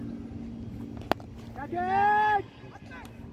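A cricket bat strikes the ball with a single sharp crack, followed about half a second later by a player's long shout. A faint steady low hum runs underneath.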